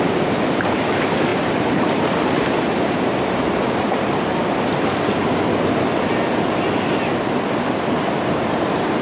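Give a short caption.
Whitewater river rapids rushing steadily, a dense, even sound of churning water.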